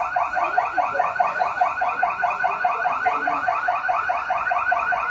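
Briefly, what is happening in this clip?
Gold shop's security alarm ringing continuously in a rapid, even pulse.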